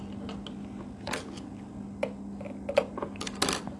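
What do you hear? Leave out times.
Sewing machine stitching.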